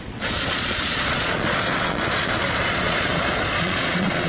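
A small ground firework spraying sparks, with a steady high hiss that starts about half a second in.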